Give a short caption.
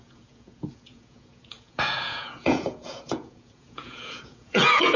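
A man coughing and clearing his throat.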